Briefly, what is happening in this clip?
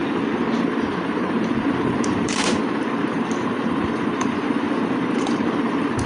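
Small handling sounds of wire being stripped with scissors over a steady background hum.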